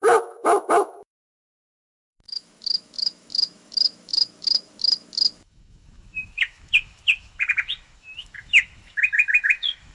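Three short loud sounds near the start, then birdsong: first a run of evenly spaced high chirps, about three a second, then varied chirps and quick trills.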